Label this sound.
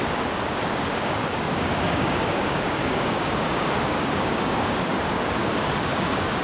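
rapids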